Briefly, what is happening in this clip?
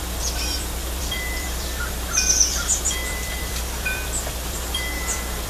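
Birds chirping in clusters of short high calls.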